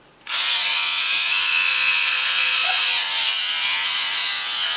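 Small electric trimmer switched on about half a second in, buzzing steadily as it shaves the hair off a Biewer terrier puppy's ear flap, then switched off at the very end.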